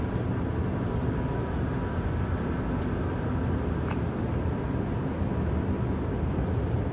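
Rubber-tyred Montreal metro train running at the platform: a steady low rumble with a thin steady whine over it, and a second higher whine joining near the end.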